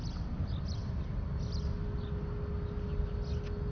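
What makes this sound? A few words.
footsteps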